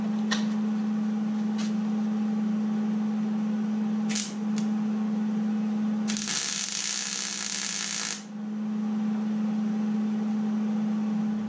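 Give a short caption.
A steady hum with scattered short clicks.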